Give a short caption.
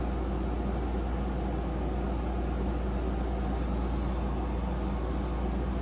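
Steady low hum with an even hiss over it, unchanging throughout: background noise with no distinct event.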